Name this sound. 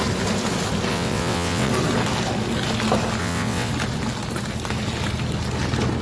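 pickup truck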